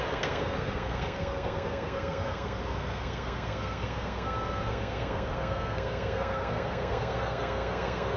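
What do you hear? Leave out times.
Cat 304D mini excavator's diesel engine running steadily with hydraulic work, and its travel alarm beeping at a steady pace for much of the time while the machine tracks.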